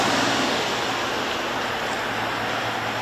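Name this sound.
bus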